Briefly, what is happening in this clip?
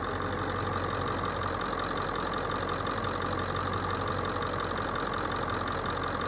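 1999 Ford F250 Super Duty's 7.3-litre V8 diesel engine idling steadily with diesel clatter.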